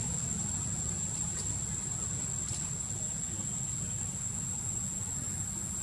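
Steady outdoor background: a low rumble like a distant engine, under a continuous thin high-pitched whine, with a few faint ticks.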